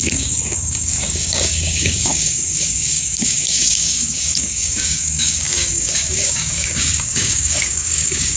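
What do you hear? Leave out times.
Insects chirring in one steady high-pitched tone over a low steady rumble.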